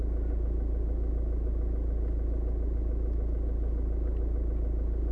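Steady low rumble and hum inside the car's cabin.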